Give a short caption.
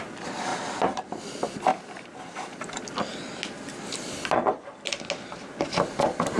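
Scattered light clicks and knocks of ice cubes settling and plastic cups being handled on a wooden table as grenadine is poured over ice.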